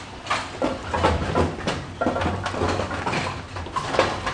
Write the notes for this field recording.
Bowling machine room at Le Colisée. ORTF recording with Sony D100, sound posted by Katarzyna Trzeciak